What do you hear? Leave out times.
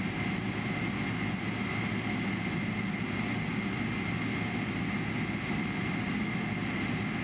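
Boeing 777-300ER's GE90-115B turbofan engines running steadily at taxi power, heard from inside the cabin: a low rumble with a steady high whine over it.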